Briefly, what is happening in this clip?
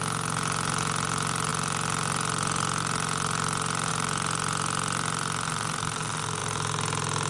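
A small Peanut Rider hot-air engine running with a steady mechanical noise.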